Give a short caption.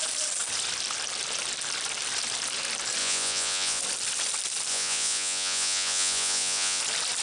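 Chicken deep-frying in hot oil: a steady sizzle with fine crackles.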